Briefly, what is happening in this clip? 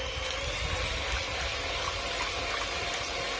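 Electric hand mixer running steadily, its beaters whisking raw eggs in a glass bowl.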